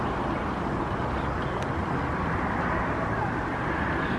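Fuji Dream Airlines Embraer regional jet on landing approach, its engines heard from the ground as a steady, even rumble.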